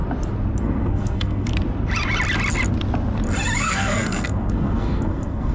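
Steady low rumble of wind buffeting an action camera's microphone, with two short higher-pitched sounds about two and three seconds in.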